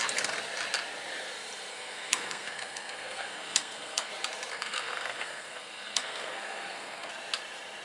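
Steam iron being pushed over quilt batting: a faint hiss with a few scattered light clicks and taps as it slides and is set down.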